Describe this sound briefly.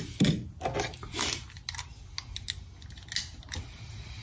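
Tools and metal parts being handled on a workbench.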